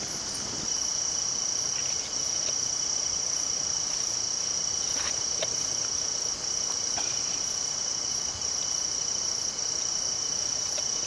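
A night insect's steady high-pitched trill, growing stronger about half a second in and broken by a few brief pauses, with a few faint clicks.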